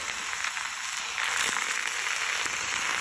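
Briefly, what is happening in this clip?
Food sizzling and crackling as it cooks on a charcoal grill.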